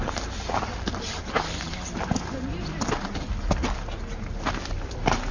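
Footsteps on a loose gravel path, a step roughly every two-thirds of a second, with faint voices in the background.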